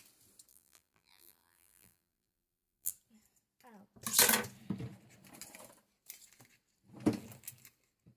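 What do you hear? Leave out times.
Plastic toy packaging being worked open with scissors and torn, heard as short, irregular bursts of handling noise with quiet gaps between them.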